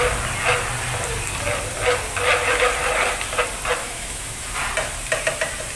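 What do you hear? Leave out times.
Minced garlic and sliced ginger sizzling in hot oil in a frying pan while being stirred with chopsticks, with a steady hiss and frequent crackles and pops.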